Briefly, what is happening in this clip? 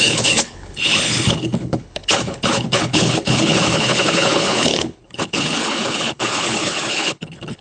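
Power tool cutting a hole through a wall.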